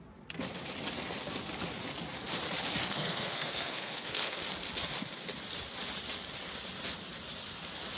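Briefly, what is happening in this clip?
Loose shingle crunching and rattling as pebbles shift under feet and wheels, a dense hiss of tiny clicks.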